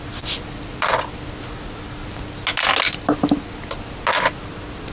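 Scattered clicks, taps and rustles of makeup tools being handled, picked up and set down, with a tight cluster of taps about two and a half seconds in.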